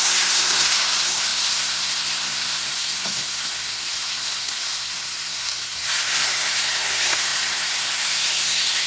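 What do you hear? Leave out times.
Marinated pork chops laid one at a time into a preheated, oil-sprayed stainless electric skillet, each starting a loud sizzle.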